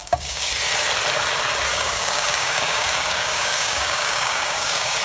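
Chicken pieces sizzling steadily in hot oil as they are put back into a cast-iron potjie pot of fried onions, after a short knock about half a second in.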